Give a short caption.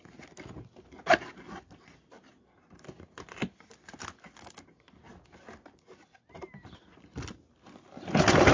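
Cardboard box and packaging being handled: scattered taps and short scrapes.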